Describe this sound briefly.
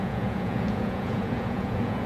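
Steady, even rushing noise of commercial kitchen equipment: the grill station and its ventilation running.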